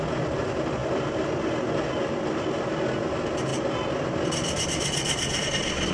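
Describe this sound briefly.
Metal lathe spinning a motorcycle wheel hub while its cutting bit skims the brake drum.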